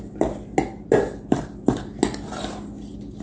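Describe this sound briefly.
A utensil knocking and clinking against a metal mixing bowl while stirring a crumbly flour, sugar and cinnamon cobbler topping.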